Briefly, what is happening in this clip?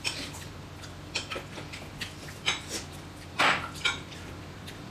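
Table eating sounds: a metal spoon clinking against a glass bowl and a plate in scattered, uneven taps.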